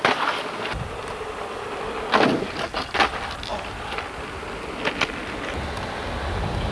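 Skateboard clattering on an asphalt road: several sharp clacks as the board lands and rolls, over a noisy background that swells into a low rumble in the last second or so.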